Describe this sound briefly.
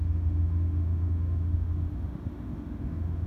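Diesel engine of a small towing boat running steadily, a low drone as it pulls a loaded sediment barge.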